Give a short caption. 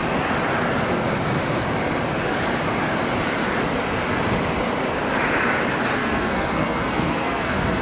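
British Airways Airbus A380's four Rolls-Royce Trent 900 jet engines at takeoff thrust during the takeoff roll and rotation.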